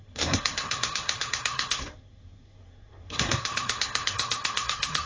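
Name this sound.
stove igniter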